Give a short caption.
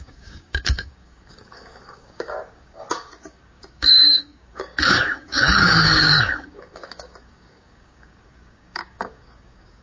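Small FPV drone's motors and propellers spinning up in three short bursts.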